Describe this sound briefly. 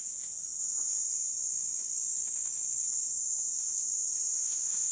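Steady high-pitched chorus of insects buzzing without a break, with a few faint clicks now and then.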